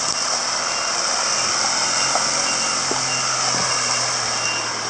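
A vehicle's reversing alarm beeping at a steady even pace, about three beeps every two seconds, over a steady low engine hum.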